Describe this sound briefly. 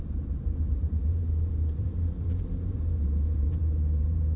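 Steady low rumble of a car on the move, with engine and tyre noise.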